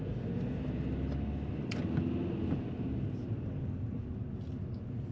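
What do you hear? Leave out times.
Car engine and tyre noise heard from inside the cabin of a manual car driving at low speed on a residential road.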